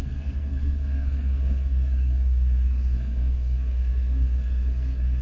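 Steady low rumble of a car's engine and road noise heard from inside the cabin as it drives along, growing a little louder about a second in.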